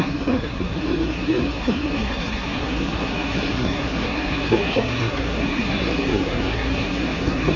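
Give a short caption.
Eizan Electric Railway electric railcar running, heard from inside the car.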